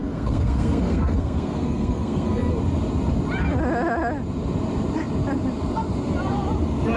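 Children bouncing inside an inflatable bounce house, with irregular thumps on the vinyl over the steady noise of its electric inflation blower. Children's voices are mixed in, with a call about halfway through and a laugh near the end.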